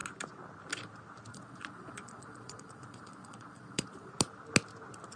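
LEGO Technic plastic parts clicking lightly as pins and connectors are fitted into a beam by hand, with three sharper snaps between about three and a half and four and a half seconds in as pieces are pressed home.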